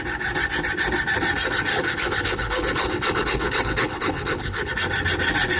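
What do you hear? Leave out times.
A small rat-tail file rasping in quick, repeated strokes along the square steel spine of a Spyderco knife blade, knocking off the sharp edge before the spine is sanded round.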